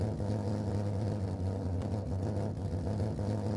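Alcohol vapour burning in rapid pulses inside a glass jar with a 10 mm hole in its lid, working as a small pulse-jet combustor. It makes a loud, steady, low buzzing drone.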